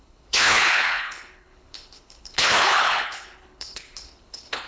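Two suppressed shots from a 9mm HK USP SD pistol fitted with a Brügger & Thomet Impulse IIA silencer, firing supersonic rounds, about two seconds apart. Each shot is a sharp crack, the bullet breaking the sound barrier, which keeps the shot quite audible despite the silencer. Each crack echoes and dies away over about a second, followed by a few short, light clinks.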